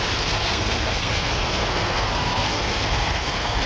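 Swimmers splashing through the water during a race, a steady, even wash of splashing.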